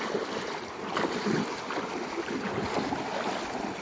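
Continuous splashing and sloshing of several people wading through shallow muddy floodwater, dragging livestock carcasses through it, with wind buffeting the microphone.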